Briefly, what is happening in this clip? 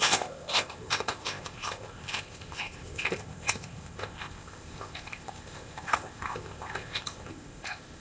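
Dog chewing raw carrot pieces: an irregular run of crisp, faint crunches as it bites down.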